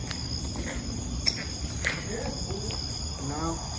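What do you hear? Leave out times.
Chorus of night insects, crickets, trilling steadily at two high pitches without a break, with scattered light clicks.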